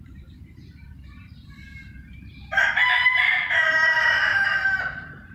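A rooster crowing: one loud call starting about two and a half seconds in and lasting about two and a half seconds. Before it come a few faint clucks and chirps from the flock, over a steady low rumble.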